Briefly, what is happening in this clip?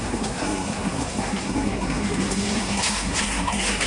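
1952 Ford tractor's four-cylinder engine running steadily at an even speed while the tractor rolls along, towing a tine rake through driveway gravel.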